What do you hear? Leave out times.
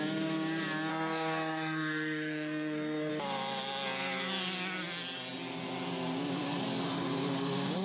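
Small two-stroke moped (Mofa) engines revving through a muddy off-road course, pitch climbing and dropping as the riders open and close the throttle.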